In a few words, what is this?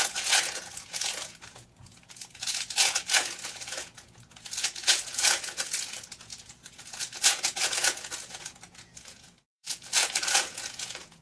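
trading cards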